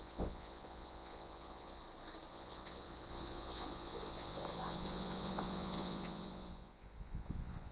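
Steady high-pitched insect chorus that cuts off abruptly about seven seconds in. A low steady hum joins it for a couple of seconds in the middle.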